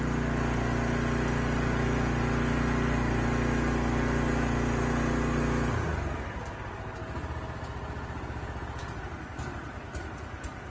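Westinghouse J34 turbojet engine running steadily, then cutting out abruptly about six seconds in, leaving a lower, uneven rumble with scattered crackles.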